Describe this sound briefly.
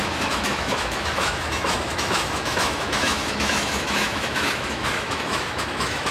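Union Pacific train cars rolling slowly past at about 5 mph, the wheels clicking and clanking steadily over the rails.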